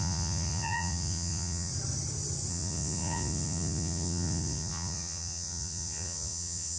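Steady high insect drone over a louder low rumble, with a few faint short chirps about one and three seconds in.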